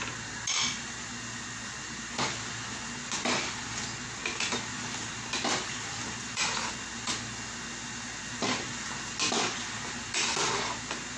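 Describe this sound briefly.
A metal cooking spoon clinking and scraping against a pot as food is stirred.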